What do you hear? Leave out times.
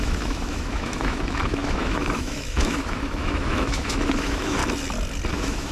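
2021 Santa Cruz 5010 mountain bike ridden fast over a dirt trail: wind rushing over the camera's microphone, tyres on the dirt and the bike clattering over bumps, with short knocks and rattles throughout.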